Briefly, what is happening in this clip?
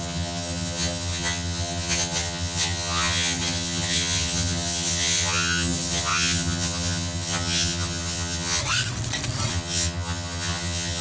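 A5 wagyu steak sizzling steadily on a steel teppanyaki griddle, with scattered sharp clicks and scrapes from the chef's metal spatulas against the plate.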